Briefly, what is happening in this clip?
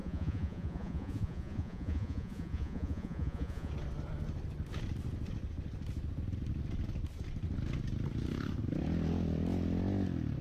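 Off-road motorcycle engine running close to the microphone while under way.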